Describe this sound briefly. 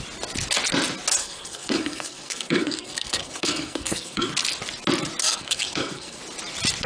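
Basketball bouncing on a concrete driveway, a long run of irregular dribbles and thuds.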